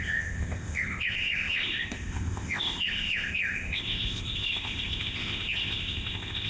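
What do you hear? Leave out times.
Songbirds calling: a string of quick downward-sweeping chirps.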